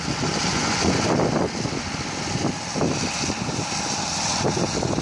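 The SMD-62 V6 diesel engine of an SK-6 Kolos combine, freshly overhauled, running steadily as the combine drives off, with a few irregular louder surges.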